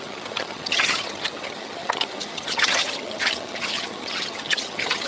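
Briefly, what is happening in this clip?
Water splashing and trickling beside a kayak: a string of short, irregular splashes over a faint steady background.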